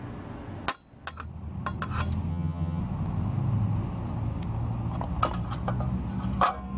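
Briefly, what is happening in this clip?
A few sharp metal clinks and knocks, some with a short ringing tone after them, from the corroded metal reel of a 2-inch quad videotape being handled and worked at its hub. A low steady hum runs underneath.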